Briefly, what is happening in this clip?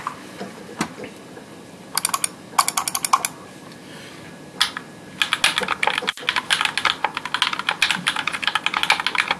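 Typing on a custom Canoe Gen 2 mechanical keyboard with lubed 67 g Tangerine linear switches on an aluminium plate and GMK keycaps.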